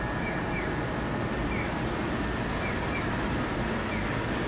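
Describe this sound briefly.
Low steady rumble of an approaching Kintetsu Kyoto Line train, growing gradually louder.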